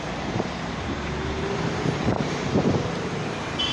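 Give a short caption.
Road traffic: cars passing close by with steady engine and tyre noise and a few knocks.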